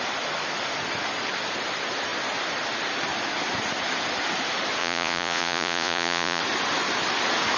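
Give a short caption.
Fast, muddy stream rushing over rocks in white-water rapids, a steady dense rush of water.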